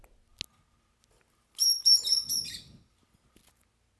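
Lovebird chirping: a quick run of shrill, high chirps about two seconds in, lasting about a second. A couple of sharp clicks come just before it, near the start.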